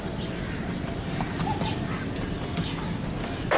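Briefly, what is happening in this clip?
House crows calling now and then with harsh caws over a steady background noise.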